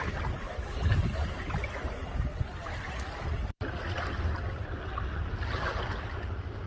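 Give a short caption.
Small wavelets lapping and washing up on a sandy bay shore, each wash a short swell of hiss, over a steady low rumble of wind on the microphone.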